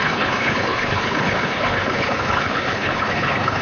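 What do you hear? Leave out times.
Case IH 5.9-litre six-cylinder diesel engine of a Case IH Maxxum 5130 tractor running steadily while its front loader works and the tractor moves off.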